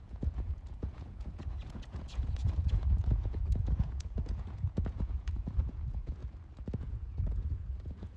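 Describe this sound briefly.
Hoofbeats of a horse cantering on loose sand and dirt, a run of soft, quick thuds over a low rumble.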